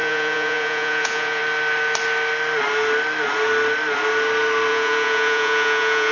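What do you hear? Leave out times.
Omnibot 2000 toy robot's arm gear motors whirring with a steady high whine as it lifts a glass, the pitch wavering briefly a few times.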